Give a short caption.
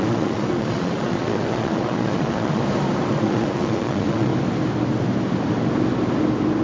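Inboard diesel engines of large motor yachts running steadily at slow speed, a continuous hum, with water churning in their wake.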